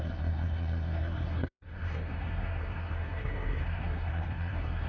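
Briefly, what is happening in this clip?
A 24-volt diesel generator of about 16 kVA running steadily.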